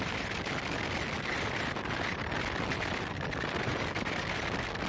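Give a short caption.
Steady, loud wind and rolling road noise on the microphone of a moving personal electric vehicle.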